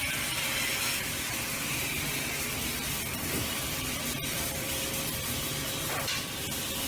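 Steady hiss and crackle of automatic pipe welding at a pipeline joint, over a low machinery hum, with a sharp knock about five and a half seconds in.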